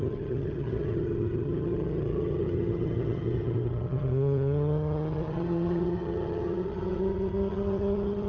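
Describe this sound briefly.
Suzuki GSX-R1000's inline-four engine running under way, heard from the rider's seat.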